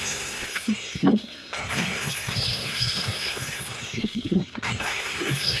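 Handheld electric marble-cutter-type circular saw grinding across the face of a wooden plank, its high motor whine repeatedly sagging and climbing back in pitch as the blade bites and frees, with a squeal.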